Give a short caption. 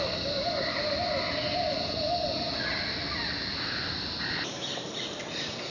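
Night ambience.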